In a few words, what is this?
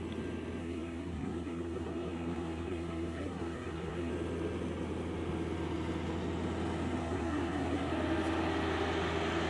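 combine harvester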